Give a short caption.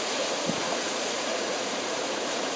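Steady rushing hiss of a walk-through fountain's rows of water jets spraying up and splashing down onto the paving.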